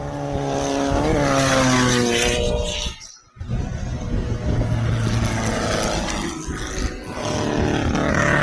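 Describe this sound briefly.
Race car engines of the 1600 cc class running hard on a dirt track. One engine's pitch climbs.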